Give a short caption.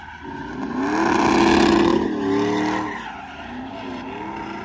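Pickup truck doing donuts.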